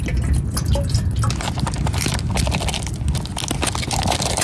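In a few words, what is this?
clothing handling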